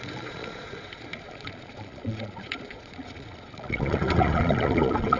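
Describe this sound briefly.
A scuba diver's regulator underwater.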